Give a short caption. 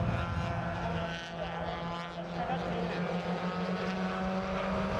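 A pack of Mazda Roadster race cars passing under load, several engine notes overlapping and rising and falling as the cars go by.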